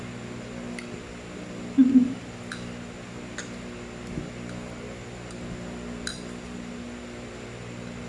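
A few faint clicks of a metal fork and spoon against a ceramic plate while eating, over a steady low electrical hum. A short hum of a voice about one and a half seconds in is the loudest sound.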